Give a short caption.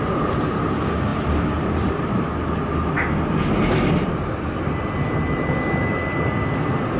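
Duewag tram running along its tracks, heard from inside the car: a steady rumble with a thin high tone that comes and goes and a few sharp clicks.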